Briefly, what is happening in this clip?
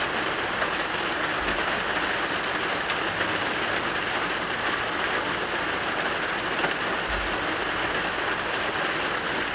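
Steady rain falling, a constant even hiss that neither builds nor fades.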